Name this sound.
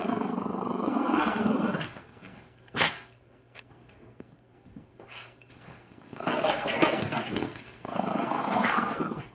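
dog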